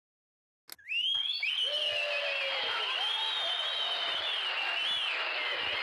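A click as an antique wooden tabletop radio is switched on about half a second in, then loud static hiss with a whistling tone that glides up and wavers as the set is tuned in to a station.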